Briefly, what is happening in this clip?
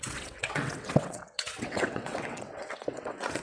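Two people eating rice and chicken curry with their hands from steel plates: wet, squelching sounds of fingers mixing rice into gravy, with chewing and many small clicks.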